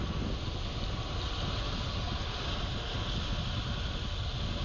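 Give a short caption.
Steady wind rushing over the microphone of a camera carried on a moving bicycle, heaviest in the low rumble.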